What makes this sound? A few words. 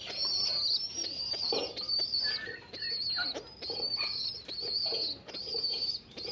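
pigeon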